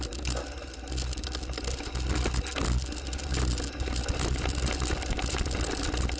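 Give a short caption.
Action-camera recording of a mountain bike ridden fast down a dirt trail: heavy wind rumble on the microphone, with the bike's tyres crunching over the dirt and frequent knocks and rattles over bumps.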